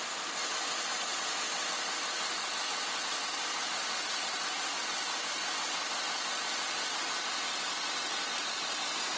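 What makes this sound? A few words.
car engine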